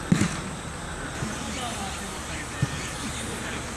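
A football kicked on a training pitch: one sharp thud about a third of a second in, then a much softer thump near the end.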